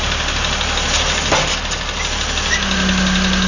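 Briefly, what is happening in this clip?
John Deere 3650 tractor's diesel engine running as it powers a rear-mounted forestry crane.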